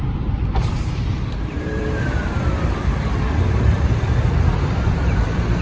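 Steady low rumble of road traffic and idling vehicles, with a faint falling siren tone about two seconds in.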